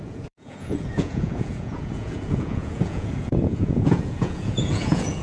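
Passenger train running along the tracks, heard from on board: a steady rumble with the irregular clatter of the wheels over rail joints. The sound breaks off for an instant less than half a second in.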